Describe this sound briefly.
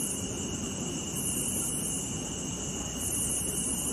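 Insect night chorus of crickets and cicadas: a steady high trilling at two pitches over a soft hiss.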